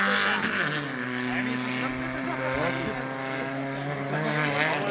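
Hill-climb race car engine running at sustained revs. It drops in pitch about half a second in, as at a gear change, then holds steady.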